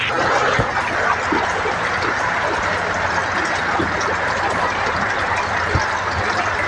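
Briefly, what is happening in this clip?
Rushing floodwater: a steady wash of running water that changes in tone at each cut of the footage.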